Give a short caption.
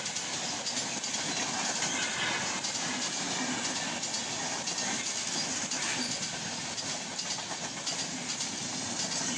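Electric-hauled express passenger train passing close at full speed. It is a loud, steady rush of steel wheels on rail with clickety-clack over the rail joints.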